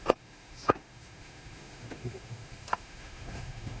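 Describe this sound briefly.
Large knife chopping raw chicken on a wooden block.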